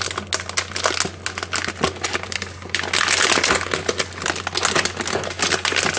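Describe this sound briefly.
A large chocolate bar being unwrapped by hand: the paper sleeve and inner foil crinkle and tear in long bursts.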